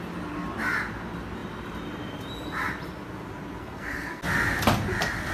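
A crow cawing: four single caws spaced one to two seconds apart. Near the end comes a sharp knock over louder background noise.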